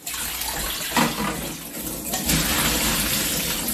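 Kitchen tap running into a bowl as webfoot octopus is rinsed by hand, water splashing steadily, with a couple of brief surges as the bowl is moved.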